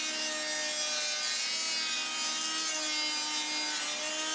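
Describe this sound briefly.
Table-mounted router running at speed, cutting a groove along a long wooden door stile as it is pushed past the bit, with a shop vacuum running at the same time. The motor's steady whine dips and recovers slightly in pitch a few times as the cutting load changes.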